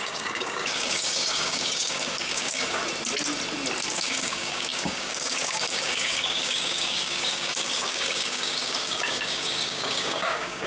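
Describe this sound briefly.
Kitchen tap running into a sink, water splashing over hands and raw meat being rinsed under it, with small clinks and drips.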